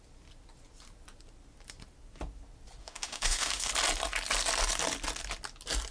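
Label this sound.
card pack wrapper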